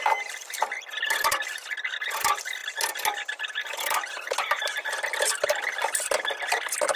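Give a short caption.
Bar clamps and a wooden straightedge being handled and clamped down on a table-saw top: irregular clicks, clacks and knocks.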